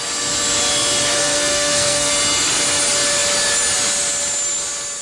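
A power tool running and cutting, loud and steady, with a few steady whining tones over a dense rasping noise. It fades in at the start and fades out near the end.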